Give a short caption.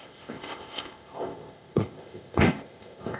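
Irregular knocks and thuds of objects being handled and set down on a table, about eight in all.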